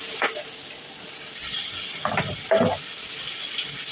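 Wooden spoon scraping and stirring shredded vegetables in a frying pan, a few short scrapes over a faint sizzle.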